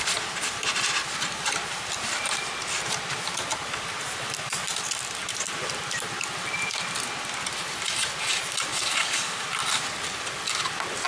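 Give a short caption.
Irregular light clicks, snaps and rustles of hand work with natural materials.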